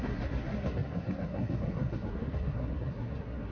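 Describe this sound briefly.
Metra commuter train's stainless-steel Budd bilevel coaches rolling past as the train pulls out, the wheels clicking over rail joints.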